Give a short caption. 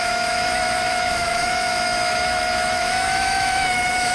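Rekon 5 FPV quadcopter's brushless motors and propellers whining steadily in flight, over a rush of air.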